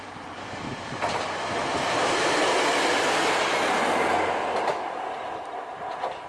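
KTR700-series diesel railcar passing close by. Its engine and wheels on the rails grow louder to a peak about two and a half seconds in, then fade, with a few wheel clicks over rail joints as it moves away.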